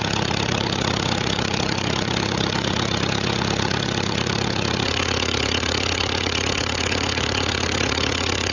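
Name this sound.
tractor engine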